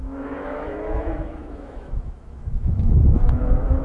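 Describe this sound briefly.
Porsche 911 GT3 RS flat-six engine running hard on the road.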